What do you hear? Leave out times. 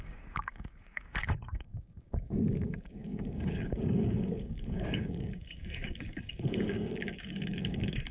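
Muffled underwater rush and gurgle of moving water heard through a diving camera's housing, swelling and fading.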